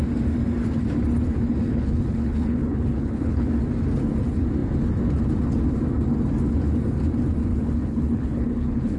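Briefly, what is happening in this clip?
Steady road and engine rumble inside the cabin of a Honda sedan cruising at highway speed.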